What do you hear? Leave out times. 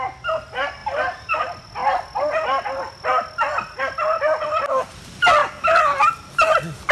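Pack of rabbit hounds baying together on a rabbit's trail, overlapping calls in a continuous chorus.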